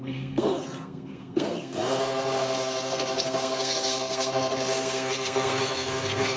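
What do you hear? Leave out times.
Pressure washer running, a steady motor whine under the hiss of the water jet spraying a starter motor's field coil assembly.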